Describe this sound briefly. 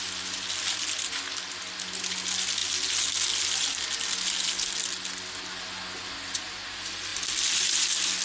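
Unshelled peanuts poured in a stream from a pan onto a heap in front of a pedestal fan.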